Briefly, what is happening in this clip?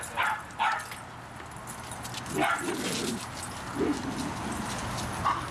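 Dogs at play, yipping and barking.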